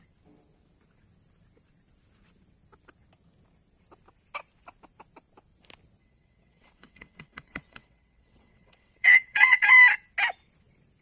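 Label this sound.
rooster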